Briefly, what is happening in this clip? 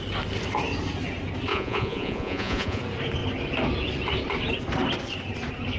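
A steel ladle and spatula clinking and knocking against a stainless-steel container, a dozen or so sharp strikes at uneven intervals over a steady low background hum.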